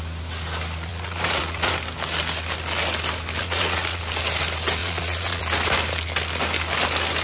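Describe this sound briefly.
Plastic bag of dried pancit canton noodles crinkling and crackling as it is handled and emptied, with a few sharper snaps, over a steady low hum.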